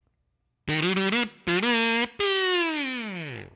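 A kazoo buzzing a short three-note intro phrase about half a second in: two brief notes, then a longer, higher note that slides far down in pitch and fades out.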